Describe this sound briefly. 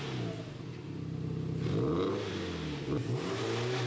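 Subaru WRX's turbocharged flat-four engine revved in a string of throttle blips through a Kondo Engineering full-titanium exhaust, the pitch rising and falling several times. The first revs are with the exhaust valve (ECV) closed, the rest with it open, which gives a markedly different exhaust note.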